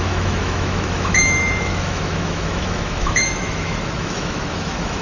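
Two light metallic clinks about two seconds apart, each ringing briefly, over a steady low hum.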